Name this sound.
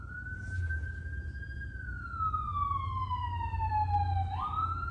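siren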